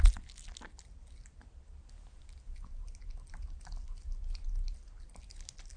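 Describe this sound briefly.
White Pomeranian chewing and licking soft rice cake off a spoon, close to the microphone: wet clicking chews in several bouts with short pauses between.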